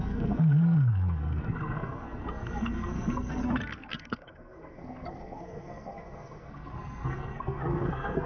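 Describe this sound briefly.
Underwater recording of a compressor diver breathing out through his regulator, a steady rush and bubbling of exhaled air.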